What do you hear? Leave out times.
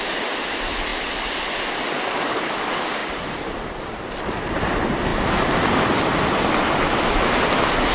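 Ocean surf: waves rolling in and washing back.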